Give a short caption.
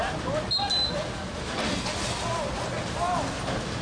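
Voices of players and spectators calling out and talking across an outdoor lacrosse field, overlapping and coming and going.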